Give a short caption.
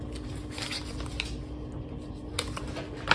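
Packaged snacks and a plastic juice bottle being handled on a stone countertop.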